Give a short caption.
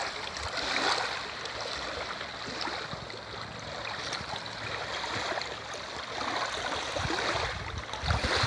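Small sea waves lapping and washing against a rocky, sandy shore.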